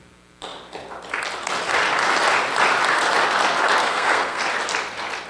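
Audience applauding: the clapping starts about half a second in, fills out, and dies away near the end.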